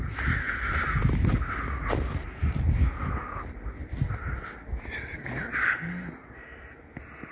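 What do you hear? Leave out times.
Crows cawing several times.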